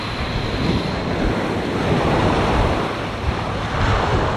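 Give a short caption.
Ocean surf washing onto the beach.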